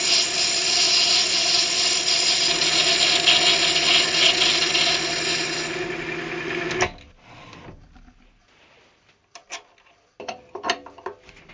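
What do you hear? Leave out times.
Mini lathe running and machining brass bar stock.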